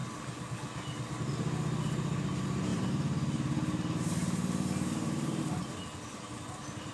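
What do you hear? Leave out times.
A motor running with a low, fast-pulsing drone and a steady high hum.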